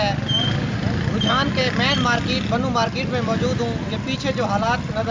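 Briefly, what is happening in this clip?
A man talking into a handheld microphone, with a steady low background rumble underneath.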